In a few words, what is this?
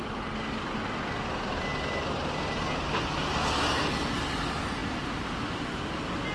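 traffic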